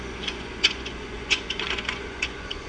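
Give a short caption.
Bobcat 418 mini excavator running steadily as it tracks along a dirt trail.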